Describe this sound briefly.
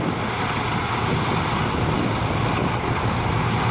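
Tractor engines running steadily at working revs, driving trailed forage harvesters that chop grass and blow it into silage trailers. The first outfit, a Ford tractor with a red harvester, runs with a thin high whine over the engine.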